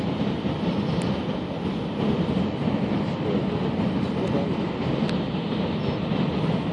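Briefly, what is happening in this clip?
Steady rumble of an Airbus A319-111 on final approach, heard inside the cabin: its engines and the rush of air over the extended flaps.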